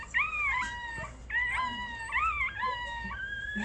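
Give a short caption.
Newborn mixed-breed puppy (shih tzu–chihuahua × Pomeranian–spitz) crying: a long series of short, high-pitched squeaky cries, one after another, each rising and falling in pitch.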